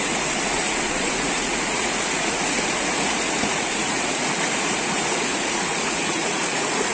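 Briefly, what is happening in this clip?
Mountain stream rushing over stones, a steady, unbroken rush of water.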